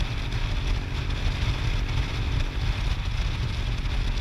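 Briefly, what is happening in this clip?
Motorcycle engine running steadily at road speed under heavy wind rush over the microphone.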